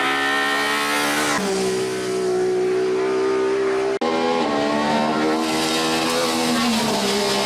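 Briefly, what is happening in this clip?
Ford Escort RS 2000 Mk2 hillclimb car's engine at full throttle, loud and hard-revving. Its pitch climbs and falls back several times at gear changes.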